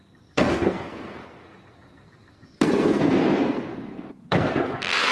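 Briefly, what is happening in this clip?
Reloadable 5- and 6-inch canister aerial shells fired from mortar tubes.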